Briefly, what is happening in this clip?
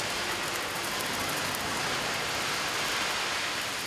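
Welding arc of a wall-climbing welding robot laying a seam on a steel tank wall.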